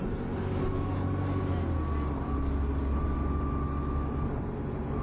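Dennis Trident 2 double-decker bus under way, heard from inside the passenger saloon: a steady low engine drone with a thin high whine over it, the whine bus enthusiasts call "hoovering". The whine drops out briefly a few times.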